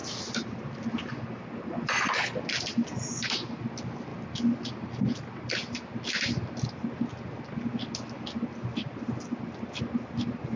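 A spoon scraping and clicking on a metal baking sheet and hands pressing a sticky oat mixture flat on baking paper: scattered short scrapes and clicks, the loudest about two seconds in, over a faint low hum.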